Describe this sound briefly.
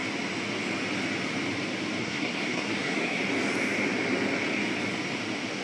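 Automatic car wash's rotating cloth brushes scrubbing a vehicle amid water spray: a steady, even rushing noise.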